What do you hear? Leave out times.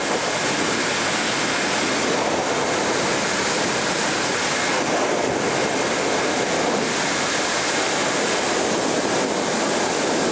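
Pet grooming blower (high-velocity dryer) blowing air through an Angora rabbit's wool: a loud, steady rush of air with a high motor whine.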